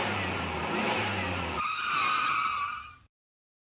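Motor vehicle engine running with a low rumble, then about two seconds in a high wavering squeal like tyres skidding, which fades and cuts off abruptly a little after three seconds.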